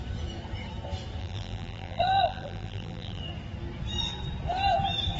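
Two short, clear calls that rise and fall in pitch, about two and a half seconds apart, over a faint low rumble and scattered high chirps.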